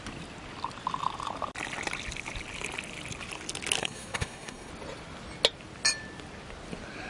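Tea poured from a metal teapot into small glass cups, a steady trickling stream. The stream stops a little after three and a half seconds in, followed by a few sharp clicks, one with a brief ring.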